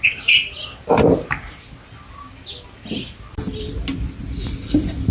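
Small birds chirping, with a few soft thumps, the loudest about a second in.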